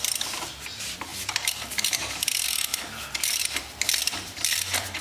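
Hand socket ratchet clicking in repeated short strokes while loosening a screw that was held with red Loctite.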